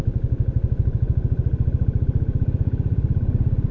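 Motorcycle engine running steadily under way, a rapid, even train of exhaust pulses heard from the rider's seat.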